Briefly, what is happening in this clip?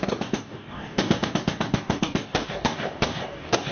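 Automatic gunfire at close range in a firefight.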